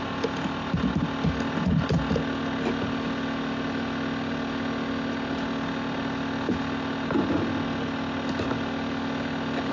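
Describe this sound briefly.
ASUS X543UA laptop running with a steady hum made of several fixed tones, from its cooling fan and drive.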